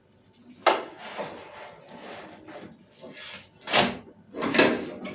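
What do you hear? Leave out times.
Wooden spatula scraping and knocking in a frying pan as a börek is turned, a few separate strokes.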